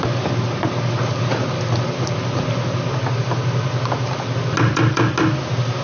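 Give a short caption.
Kitchen work sounds over a steady low hum.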